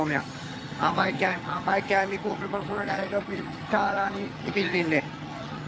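A man talking in Jamaican Patois, in short phrases with brief gaps, over a steady low hum.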